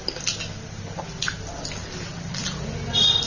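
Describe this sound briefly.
Close-up eating sounds: many short wet clicks and smacks of the mouth chewing rice and curry eaten by hand, with the hand mixing rice on a steel plate.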